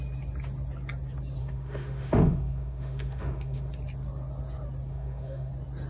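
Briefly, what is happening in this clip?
A cat chewing wet food from a plate: faint scattered chewing clicks over a low steady hum.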